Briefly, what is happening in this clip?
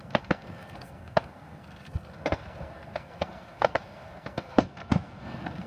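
Fireworks display.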